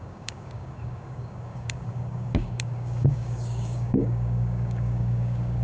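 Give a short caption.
Small firecrackers thrown one after another into bog water and bursting: about a dozen sharp bangs, several in quick pairs.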